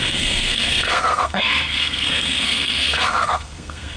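Fingers brushing and flipping the sequins of a reversible sequin pillow close to a microphone: a steady, scratchy rustle, with two short louder bursts about half a second in and near the end.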